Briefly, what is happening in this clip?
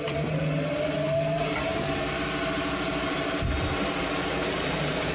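Wood lathe starting up.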